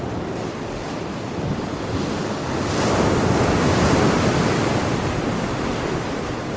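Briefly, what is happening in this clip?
Sea surf breaking and washing up a sandy beach among rocks.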